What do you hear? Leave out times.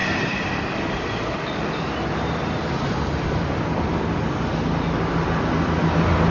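Steady outdoor street noise: an even rumble with a faint low hum.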